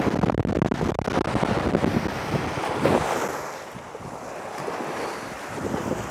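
Gusty wind buffeting the microphone over small waves washing up on a sandy shore. The wind eases for a couple of seconds midway, then picks up again.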